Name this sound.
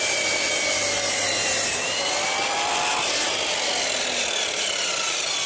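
mitre saw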